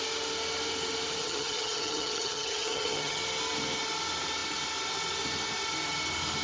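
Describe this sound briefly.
Electric hand mixer running steadily, its twin beaters whipping egg batter in a plastic bowl with a constant motor whine.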